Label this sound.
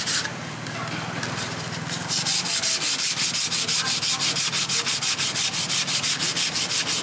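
sandpaper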